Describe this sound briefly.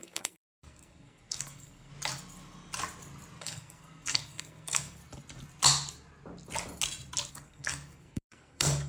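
Hands poking, pressing and squeezing slime: a long run of sticky clicks, pops and squelches.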